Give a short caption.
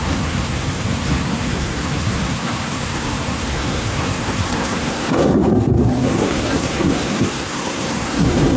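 Heavy thunderstorm rain hissing steadily, with several low thunder rumbles.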